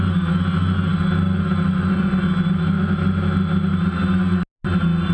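DJI Phantom quadcopter in flight, its four electric motors and propellers giving a loud, steady hum heard close up from the camera mounted on the drone. The sound cuts out for a split second about two-thirds of the way through.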